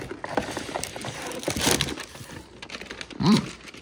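Rustling and crinkling of plastic-wrapped snack packets and cardboard being handled in an open box, loudest about two seconds in. A short bit of voice comes at the very start and another brief vocal sound a little after three seconds.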